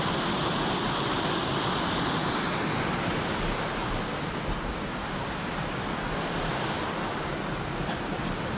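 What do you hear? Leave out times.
Steady rush of a small waterfall and rocky creek, mixed with wind on the microphone.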